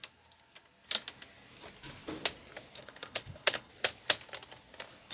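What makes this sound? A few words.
laptop bezel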